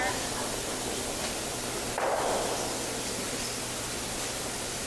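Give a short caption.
Curlers shouting short sweeping calls in three bursts.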